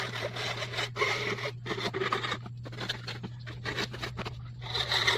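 Hacksaw cutting through the plastic of a motorcycle speedometer housing: rasping back-and-forth strokes, louder near the end.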